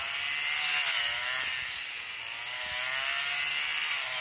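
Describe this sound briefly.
Brush cutter running steadily at high revs, heard from a distance across the field.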